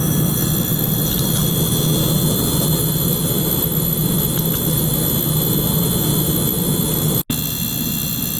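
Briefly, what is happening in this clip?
Ultrasonic cleaning bath running while a small pump circulates water through its tubing: a steady hiss with a high-pitched whine over a low hum.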